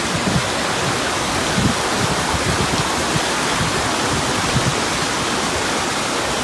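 Shallow mountain creek running over rocks and small cascades: a steady, even rush of water, with a few soft low thumps in the first five seconds.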